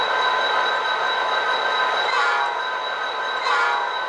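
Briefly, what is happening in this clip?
Running sound of the HO-scale Canadian Pacific SD70ACU diesel locomotives: a steady train sound with high, even tones throughout.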